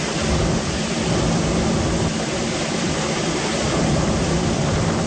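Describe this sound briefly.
Steady mechanical hum with a couple of low steady tones over a constant hiss.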